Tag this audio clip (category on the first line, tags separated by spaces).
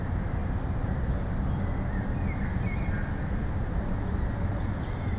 Soundscapes > Nature
artistic-intervention raspberry-pi alice-holt-forest